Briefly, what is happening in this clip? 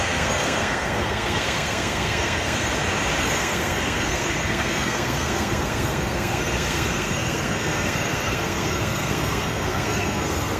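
Airliner engines running, a steady loud noise that builds gradually.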